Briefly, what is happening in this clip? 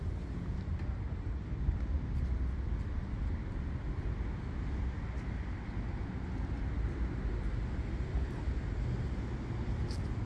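Steady road traffic noise from nearby city streets: a continuous low rumble of passing cars.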